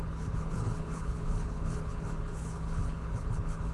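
Pencil strokes scratching lightly on drawing paper in short, irregular passes, over a faint steady low hum.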